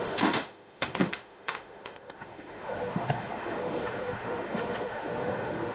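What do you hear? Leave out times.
Pneumatic nailer firing into small pine blocks: a few sharp shots.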